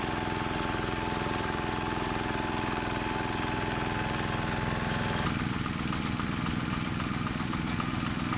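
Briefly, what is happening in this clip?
Single-cylinder diesel engines of two-wheel hand tractors running steadily under load while ploughing wet paddy mud.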